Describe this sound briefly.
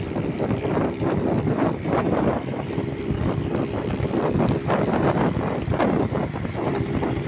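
Rickshaw engine running hard at road speed, with wind buffeting the microphone.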